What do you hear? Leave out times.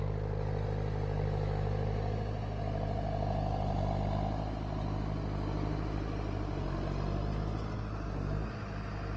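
Timbear mini forwarder's diesel engine running steadily.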